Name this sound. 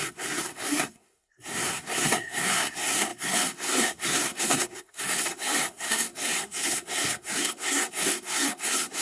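hand saw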